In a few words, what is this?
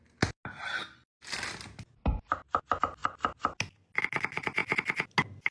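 knife chopping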